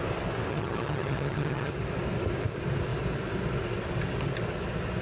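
Steady rushing wind noise buffeting the microphone while moving along a street, with a low rumble underneath and a short click about four seconds in.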